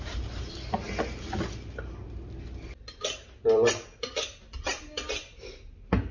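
Steel kitchen knife blades clinking and scraping against each other in a run of quick strokes, beginning about three seconds in, after faint handling noise.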